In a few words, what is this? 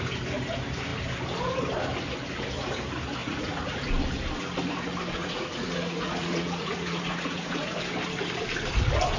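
waterfall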